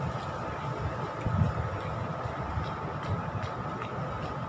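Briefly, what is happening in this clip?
Steady outdoor city background noise: a low, fluctuating rumble with a faint steady whine and a few faint ticks.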